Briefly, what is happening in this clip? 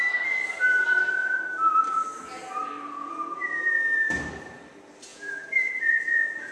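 A person whistling a tune, a run of clear notes stepping down in pitch.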